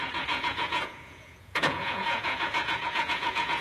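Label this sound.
car engine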